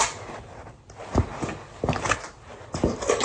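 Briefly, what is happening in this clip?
Hiking boots with chunky rubber soles stepping and shuffling on a floor: irregular scuffs and light knocks as the feet shift and turn, a few sharper steps among them.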